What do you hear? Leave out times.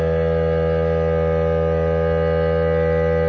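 A motor-driven tool or machine running steadily: a constant whining hum with many overtones, its pitch and level barely changing.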